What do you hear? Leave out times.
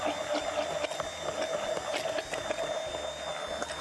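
Hand-held immersion blender running steadily with a high motor whine while it is moved up and down through egg, garlic, vinegar and olive oil, emulsifying them into mayonnaise.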